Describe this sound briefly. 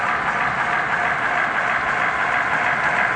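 Model train running: a pair of model Centipede diesel locomotives pulling a long string of freight cars, giving a steady whir and rattle of motors and wheels on the track.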